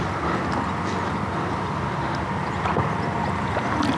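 Steady wind and water noise around a kayak, with one small knock about three seconds in.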